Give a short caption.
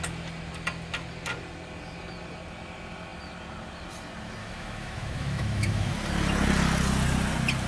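Single-cylinder diesel engines of walking tractors being started with a hand crank: the crank spins each engine up with a rising whir and clicks, and the engine catches and runs with a fast, even thudding.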